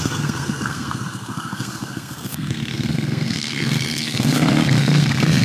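Small dirt bike engine running at a distance with an even, pulsing note, getting louder from about halfway through as the bike comes closer.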